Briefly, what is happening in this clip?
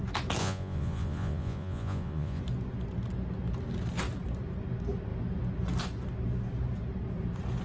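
Small metal furniture hardware clinking and rattling inside a plastic zip-top bag as it is handled, a scattering of sharp clinks that bunch together later on.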